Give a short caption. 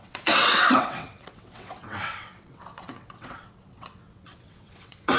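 A man coughing in three loud fits, with small clicks and rustles in between.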